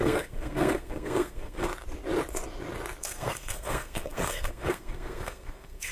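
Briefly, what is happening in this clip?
A person biting and chewing a crumbly green frozen food close to a clip-on microphone.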